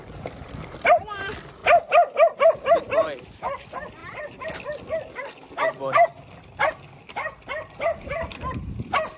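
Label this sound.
dog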